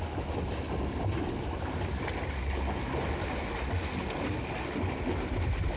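Swimmers kicking and splashing in a swimming pool: a steady wash of churning water with a low rumble underneath.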